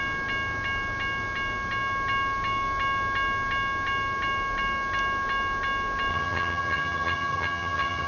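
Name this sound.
crossing bell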